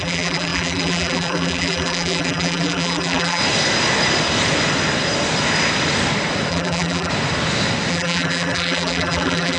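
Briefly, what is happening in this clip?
Twin turbofan jet engines of F/A-18 Hornet and Super Hornet fighters running on the airfield: a steady rumble under a high-pitched turbine whine.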